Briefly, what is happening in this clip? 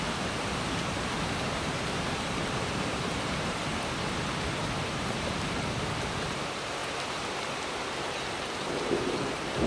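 Steady rain falling.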